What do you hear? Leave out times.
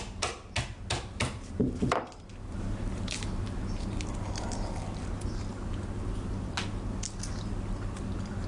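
Seafood shells being picked apart and eaten by hand: scattered small cracks and clicks of shell.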